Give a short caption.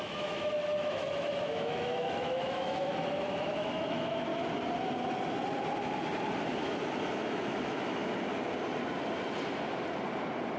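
Madrid Metro 9000-series electric trains.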